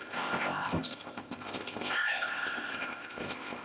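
Leafy branches rustling and scraping against clothing and the camera as someone pushes through a bush. A short high sound falls in pitch about two seconds in.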